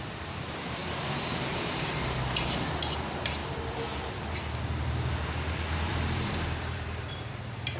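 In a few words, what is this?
road traffic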